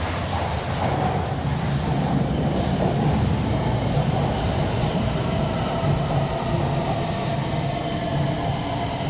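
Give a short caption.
Beijing Subway BDK03 metro train arriving at a platform and braking, with a steady rumble of wheels on the rails.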